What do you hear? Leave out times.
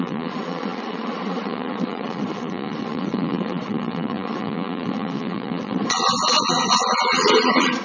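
A film's opening soundtrack played over the room's speakers.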